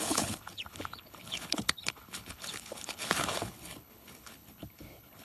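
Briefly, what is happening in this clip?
Broody hen clucking softly in short calls while being stroked.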